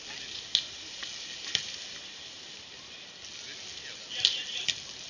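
Sharp slaps of hands striking a beach volleyball during a rally: one about half a second in, another a second later, and two more near the end, over a steady outdoor hiss.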